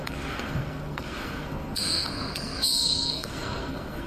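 Basketball dribbled on a hardwood gym court: a string of irregularly spaced bounces, with two short high-pitched sneaker squeaks about two and three seconds in.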